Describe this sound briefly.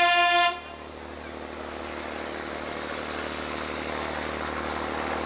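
Trains passing at close range.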